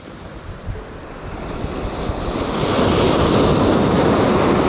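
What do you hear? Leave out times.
Ocean surf breaking and washing up the beach in two swells.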